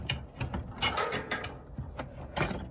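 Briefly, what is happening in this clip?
Metal car parts clanking, rattling and scraping as they are handled: a power steering pump on a square-tube steel bracket shifted about in a plastic tub. The noise comes in four bouts of clatter, and the last ends in the loudest clank.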